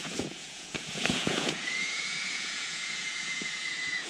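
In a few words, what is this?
inflation bag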